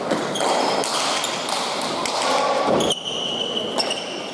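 Bare-hand pelota rally: sharp smacks of the hard ball off players' hands and the walls every second or so, with a heavier thud about two and a half seconds in. Short high squeaks of shoes on the court floor are heard between the hits.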